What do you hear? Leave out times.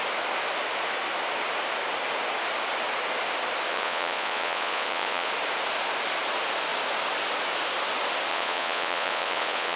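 Steady, even rush of a waterfall's falling water, unchanging throughout.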